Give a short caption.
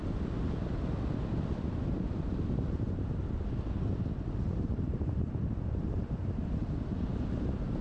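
Wind buffeting the microphone: a loud, steady low rumble with no breaks.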